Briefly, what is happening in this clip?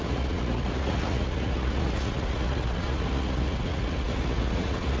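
Wind buffeting the microphone and road noise on a moving Yamaha scooter, with its engine running underneath.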